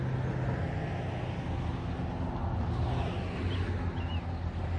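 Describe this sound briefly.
Steady low hum of a motor vehicle engine running.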